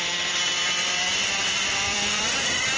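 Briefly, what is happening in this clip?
Tuned single-cylinder two-stroke moped engine started and running on a dyno.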